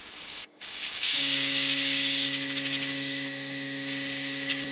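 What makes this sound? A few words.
airbrush compressor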